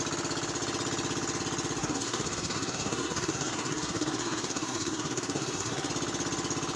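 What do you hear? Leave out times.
A small engine running steadily at a constant speed, with no change in pitch or level.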